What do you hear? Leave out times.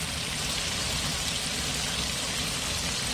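Chicken wings sizzling steadily as they fry in oil in a stainless steel wok, with a few light knocks as the pieces are turned in the pan.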